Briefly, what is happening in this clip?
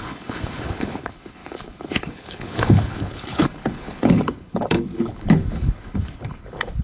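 Gear being handled in a plastic fishing kayak: rustling with irregular knocks and clunks against the hull and fittings.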